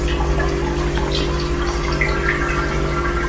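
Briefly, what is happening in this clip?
Hot spring water pouring from a wooden spout into a ceramic tub: a steady splashing trickle with scattered drips, over a low steady hum.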